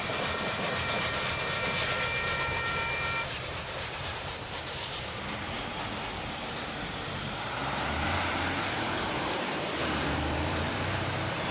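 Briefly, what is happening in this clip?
Freight cars rolling past at speed: a steady rumble with the clatter of wheels over rail joints.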